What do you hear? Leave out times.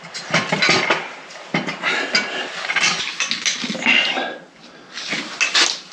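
Steel snowplow mounting parts clanking and clicking as they are handled and fitted together: an irregular run of sharp metal knocks.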